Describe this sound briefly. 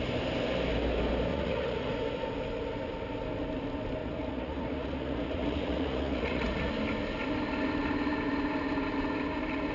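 Road traffic noise heard from a moving bicycle.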